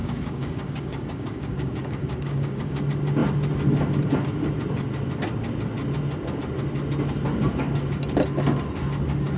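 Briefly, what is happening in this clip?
Y1 railcar's Volvo diesel engines pulling away and gathering speed, the low engine note rising and changing pitch in steps.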